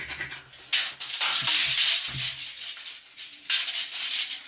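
A long metal square scraping and clattering against a corrugated steel container wall as layout lines are marked on it, in three scratchy stretches with short pauses between.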